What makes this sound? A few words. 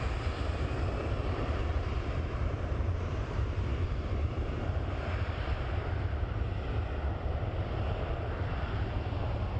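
jet engine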